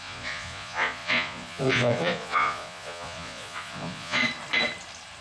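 Grated tomato and tomato paste sizzling in hot oil in a frying pan, a steady hiss broken by a few sharp spits and pops.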